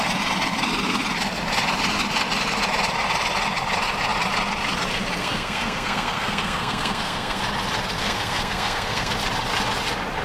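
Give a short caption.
Steady loud rush of wind and road noise, heard from a car driving alongside a moving steam-hauled train.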